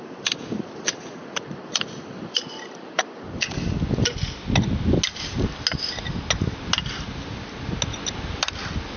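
Hand hammer striking a steel chisel driven into mudstone, about two to three sharp blows a second, cutting a trench around a fossil. A low rumble joins beneath the blows about three and a half seconds in.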